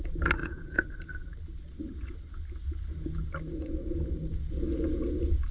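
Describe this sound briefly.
Shallow seawater splashing and sloshing around someone wading, with scattered knocks and a steady low rumble underneath.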